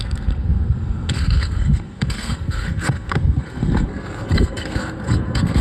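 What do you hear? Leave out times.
Asphalt roof shingles being worked loose by hand and with a thin tool: scraping with many scattered sharp cracks and clicks as the tabs are pried up and bent.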